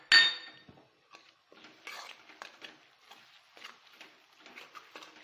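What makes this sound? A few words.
stirring pan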